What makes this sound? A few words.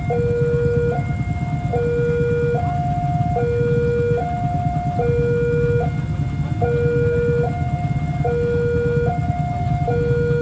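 crossing alarm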